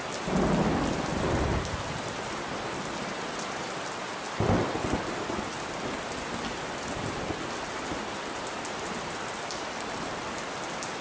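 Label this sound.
rain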